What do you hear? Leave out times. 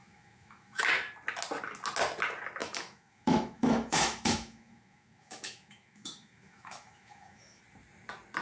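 Eggs being cracked on the rim of a plastic measuring jug.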